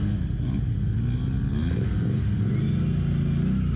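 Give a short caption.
ATV engines revving, their pitch rising and falling again and again.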